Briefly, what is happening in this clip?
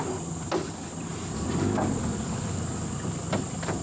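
Insects droning steadily in a high pitch over a low hum, with several sharp knocks scattered through.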